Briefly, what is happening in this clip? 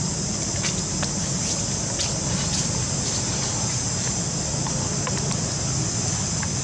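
Steady, high-pitched drone of insects over a low rumble, with scattered small clicks.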